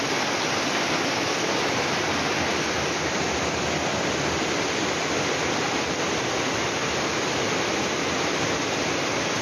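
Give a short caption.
Heavy rain falling, a steady, loud hiss of water that barely changes.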